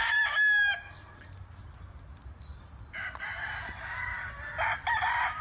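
Roosters crowing: one crow ends with a falling tail about half a second in, and a second crow starts about two and a half seconds in and runs on.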